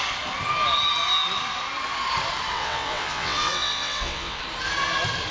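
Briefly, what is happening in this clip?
Indoor volleyball rally: a serve and the ball being struck back and forth, heard as sharp knocks over constant chatter and calls from players and spectators.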